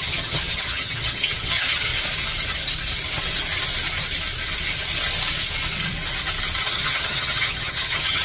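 Flour-coated hamburger patties frying in a skillet: a steady sizzling hiss with scattered small crackles.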